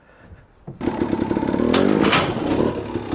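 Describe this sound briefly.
A KTM dirt bike's engine running at low revs with some clatter while the bike is loaded into a pickup bed.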